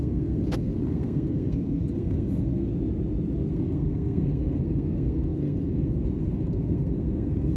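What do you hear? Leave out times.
Jet airliner cabin noise in cruise: the steady, even rumble of the engines and airflow, heard inside the cabin at a window seat.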